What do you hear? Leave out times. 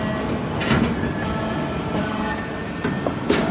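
Hydraulic briquetting press running: a steady machine hum with a faint whine, broken by a few sharp metallic knocks.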